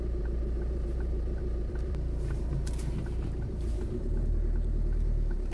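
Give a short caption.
Car engine heard from inside the cabin, idling with a steady low hum.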